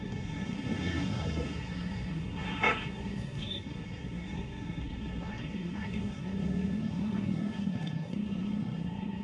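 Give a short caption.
Road traffic passing.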